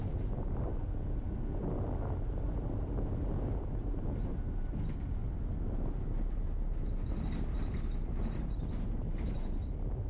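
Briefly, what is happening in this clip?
Bus on the move, heard from the driver's seat: a steady low engine and road rumble with scattered clicks and rattles from the bodywork.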